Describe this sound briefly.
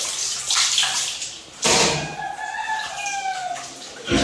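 Water poured from a plastic dipper splashing over a puppy and onto a tiled floor in two bursts, with a single sharp, loud knock between them. Just after the knock comes a brief, thin, wavering whine.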